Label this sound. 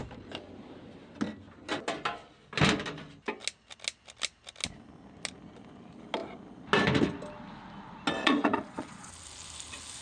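frying bacon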